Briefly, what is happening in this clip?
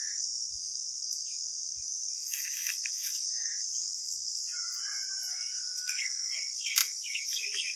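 Steady, high-pitched drone of insects.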